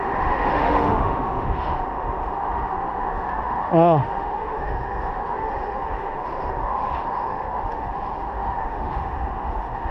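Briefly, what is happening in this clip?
Wind rushing over a chest-mounted action camera's microphone and tyre noise from a bicycle riding along a paved road, a steady noise that swells and fades.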